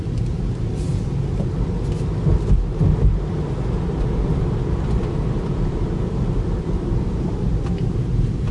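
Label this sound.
car road noise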